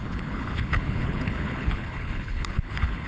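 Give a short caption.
Wind buffeting the microphone over seawater rushing and splashing against a catamaran's bow as it pounds through big waves.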